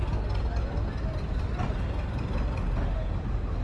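Street noise at a busy bus park: a steady low rumble of road vehicles, with voices of people talking in the background.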